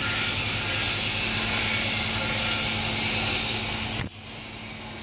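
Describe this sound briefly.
Steady industrial machinery noise, a loud hiss over a low hum.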